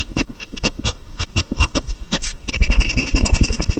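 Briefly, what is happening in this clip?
4B graphite pencil strokes scratching on paper.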